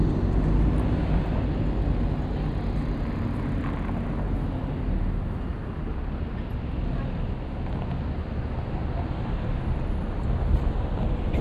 Soundscapes > Urban
Cardiff - Walking Through Town, Towards Womanby St 02
cardiff, city, citycentre, fieldrecording